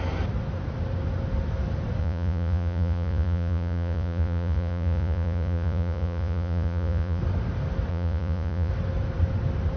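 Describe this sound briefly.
Steady low rumble of a standing locomotive idling beside the platform.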